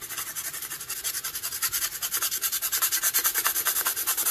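Colored pencil shading on coloring-book paper: quick, even back-and-forth strokes, about ten a second, faint and getting a little louder.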